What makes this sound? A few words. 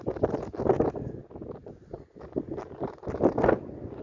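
wind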